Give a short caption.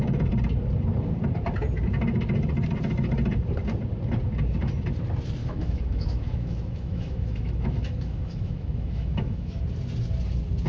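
Interior of a Seibu 10000 series electric train car standing at a platform after arrival: a steady low hum from the car's equipment.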